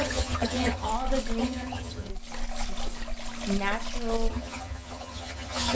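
Water trickling steadily from a fountain bowl into a small pool, under a person's voice that comes and goes, with a steady low hum.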